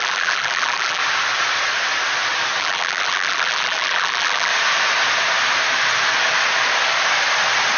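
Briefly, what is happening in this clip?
Model electric trains running around the track loops of a layout.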